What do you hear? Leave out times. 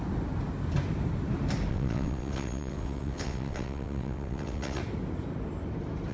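Low steady mechanical rumble heard inside an elevated operator's cab, with a few faint light clicks.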